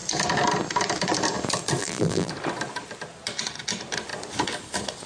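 Irregular small clicks and scrapes of a screwdriver turning a brass terminal screw on an electrical outlet, with the plastic outlet and its wires being handled.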